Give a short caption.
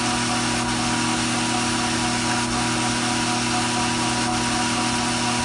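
Steady machine hum: several fixed tones over an even hiss, unchanging throughout, like a small electric motor or fan running.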